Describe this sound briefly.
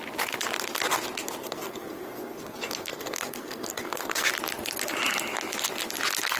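Plastic blind-bag packaging crinkling and crackling as it is torn open and its contents pulled out, including a clear plastic parts bag.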